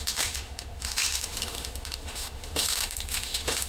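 Small clear plastic bags of resin diamond-painting drills crinkling and crackling as they are picked up and shuffled around by hand, in irregular quick crackles.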